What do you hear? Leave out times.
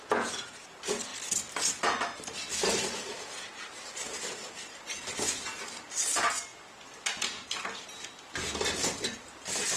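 Irregular metallic clinks, knocks and scrapes as a PC power supply's circuit board, with its aluminium heatsinks, is worked loose and lifted out of its sheet-steel case.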